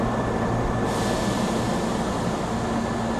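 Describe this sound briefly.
Inside a Hankyu 8300 series electric train car standing at the platform.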